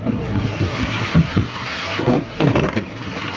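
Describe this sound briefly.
Aerial fireworks shells bursting overhead in quick clusters of sharp bangs, with a steady rushing noise between the volleys.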